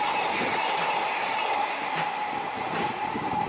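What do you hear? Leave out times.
Container freight train rolling away along the rails just after its last wagon has passed: steady wheel-on-rail noise with a constant high hum and a light clickety-clack.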